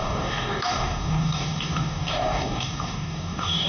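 Crisp pani puri shells crunching as they are broken and chewed: faint scattered crackles and clicks, the sharpest about a second in.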